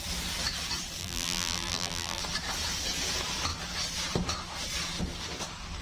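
Beef and wide rice noodles sizzling in a hot wok as they are stir-fried: a steady frying hiss, with a couple of sharp knocks of the utensil against the wok late on.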